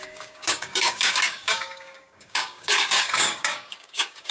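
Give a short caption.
Stainless steel plates, vessels and utensils clattering and clinking as they are lifted out of a dishwasher's wire racks, in an irregular run of knocks, some of them ringing briefly.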